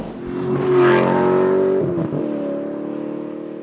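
A motor vehicle engine revving up about a second in, then holding a steady note that fades away.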